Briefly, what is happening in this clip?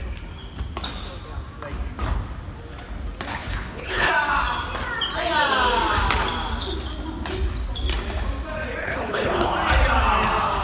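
Badminton rally in a large sports hall: rackets striking the shuttlecock in sharp pops, sneakers squeaking on the wooden court, and voices echoing.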